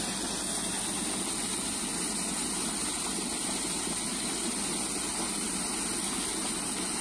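Water gushing steadily from a pipe outlet and splashing down into a small stone-lined pool, a constant rush.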